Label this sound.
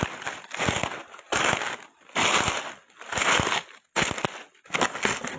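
footsteps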